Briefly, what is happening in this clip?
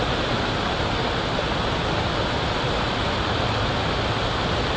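Steady rushing of wind through the pine trees and over the outdoor microphone, with a low rumble underneath.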